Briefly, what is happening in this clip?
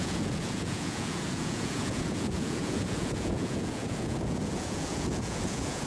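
Heavy storm surf breaking and washing up a sandy beach in a steady rush, with strong wind buffeting the microphone.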